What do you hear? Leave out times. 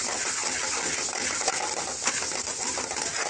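Metal ladle scraping and clinking rapidly against an aluminium frying pan as cauliflower florets are stirred into a spiced tomato gravy, over a steady sizzling hiss from the pan.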